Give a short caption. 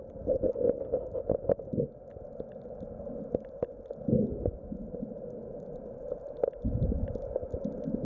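Muffled underwater sound of water moving around a submerged camera: steady churning and gurgling with a constant low hum.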